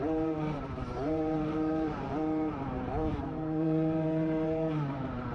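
Small 50cc dirt bike engine running under throttle, its note holding level, then dipping and climbing again about once a second as the rider rolls off and back onto the gas.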